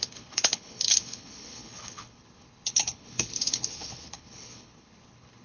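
Click-type torque wrench clicking in two short runs of sharp metallic clicks, the second run about three seconds in, as it is worked on the cylinder head fasteners of a Honda Rebel 250 engine.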